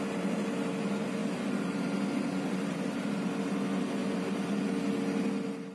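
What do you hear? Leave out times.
Hydraulic rock breaker on a JCB 3DX backhoe loader hammering rock in rapid blows, with the machine's diesel engine running steadily under load, heard from the operator's cab. The hammering comes and goes in stretches as the chisel is repositioned.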